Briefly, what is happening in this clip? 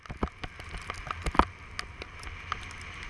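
Skiboards sliding and scraping over snow: a crunching, crackling hiss broken by many sharp knocks.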